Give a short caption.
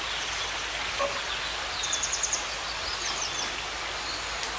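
Steady rushing of flowing river water.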